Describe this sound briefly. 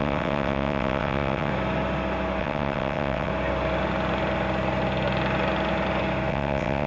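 Mobile crane's diesel engine running steadily under load, with a steady high whine over the low engine hum.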